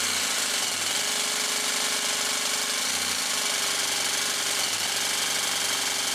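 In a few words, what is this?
jigsaw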